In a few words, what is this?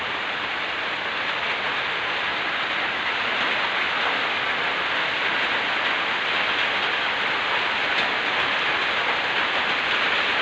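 rain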